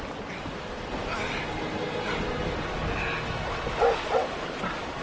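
A dog barks twice, close together, near the end, over the steady rush of whitewater rapids.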